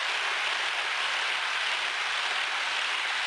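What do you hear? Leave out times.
Model train running on layout track: a CFR 060-EA electric locomotive model and its passenger coaches make a steady rushing rattle of small wheels on the rails.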